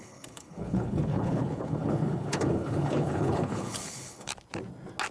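Small aluminum boat hull sliding and scraping into a pickup truck bed as it is pushed in: a rough rumbling scrape starting about half a second in and lasting a few seconds, followed by several sharp knocks near the end.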